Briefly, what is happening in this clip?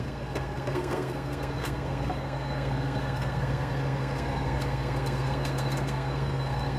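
Fishing boat's engine running steadily, a loud low drone with a thin high whine over it and a few light knocks.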